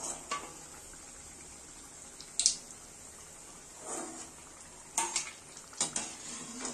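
A slotted metal spoon clinks and scrapes against a metal kadai while lifting fried bajjis out of the oil, with a few sharp clinks, the loudest about two and a half seconds in. Under it the hot frying oil sizzles faintly.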